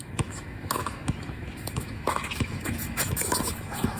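Pickleball rally: paddles strike the hollow plastic ball with sharp pops, three loud hits roughly a second and a half apart. Lighter ticks and shoe steps on the hard court come between them.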